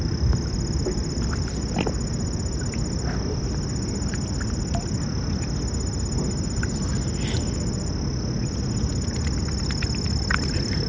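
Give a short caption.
Mute swans feeding with their heads under the water: scattered small splashes and sipping clicks from their bills at the surface, over a steady low background rumble and a thin steady high whine.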